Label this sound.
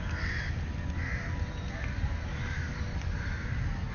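crow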